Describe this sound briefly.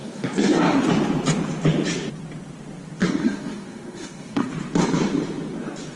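Tennis rally.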